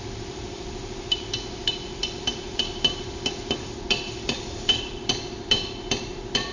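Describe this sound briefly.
Hammering on a forklift's steel wheel hub during a wheel-bearing job.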